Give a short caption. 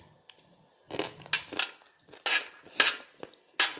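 Metal spoon scraping and clinking against a glass bowl of pani-puri water, in many quick irregular strokes, with quieter gaps now and then.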